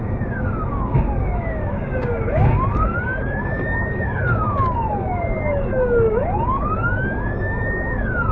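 Fire-service vehicle siren wailing, slowly rising, holding, then falling, about every four seconds, with a faster pulsing tone beneath it over low traffic rumble.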